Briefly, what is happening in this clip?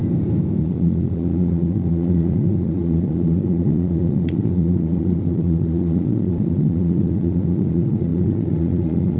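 Jet airliner heard from inside the passenger cabin during the climb just after take-off: the engines and airflow make a loud, steady, low drone.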